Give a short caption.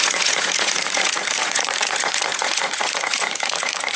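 Several wind-up clockwork hopping toys running at once: a steady, dense rattle of fast clicking from their spring-driven mechanisms.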